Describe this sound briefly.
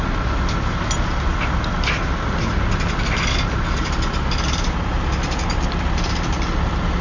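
A heavily loaded multi-axle heavy-haul trailer rolling slowly past on pavement: a steady low rumble with scattered metallic clicks and rattles.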